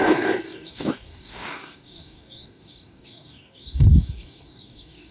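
Small birds chirping over and over in short, high notes, over a bed of outdoor noise. A burst of noise comes right at the start, and a single loud, low thump about three and a half seconds in.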